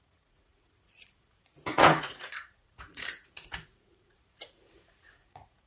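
Scattered handling sounds of paper crafting: a small paper pennant and card stock rustling as they are handled and pressed down on the work mat, with a few light clicks and taps of small tools. The loudest is a short rustle about two seconds in.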